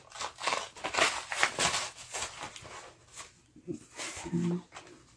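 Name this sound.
blister packaging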